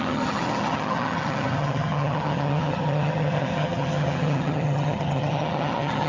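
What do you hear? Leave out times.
Highway traffic passing close by: tyre and road noise swells as several vehicles go past.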